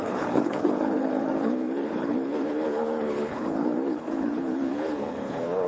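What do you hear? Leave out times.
Dirt bike engine running hard under load, its pitch rising and falling again and again as the throttle is worked over rough trail.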